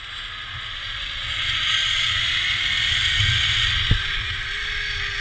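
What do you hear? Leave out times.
Zipline trolley pulleys running along the steel cable.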